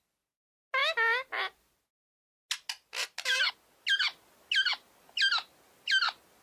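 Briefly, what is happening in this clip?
Parrots calling.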